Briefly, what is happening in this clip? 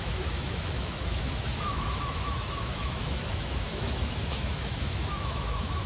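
Steady outdoor background noise with a low rumble.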